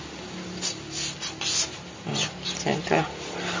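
Felt-tip markers on paper: a series of short scratchy strokes as an answer is written and a box is drawn around it.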